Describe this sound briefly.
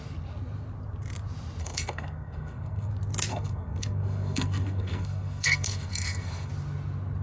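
Kitchen shears snipping and a cleaver scraping scales off a bluegill on a wooden stump, with scattered sharp clicks and taps.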